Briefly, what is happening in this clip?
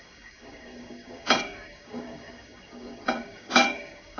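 Sharp clinks and knocks of hard objects being handled.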